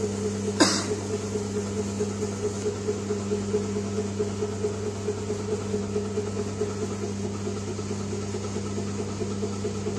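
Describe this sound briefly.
Motor-driven hydraulic pump of a compression testing machine running with a steady electric hum while it builds load on the ram.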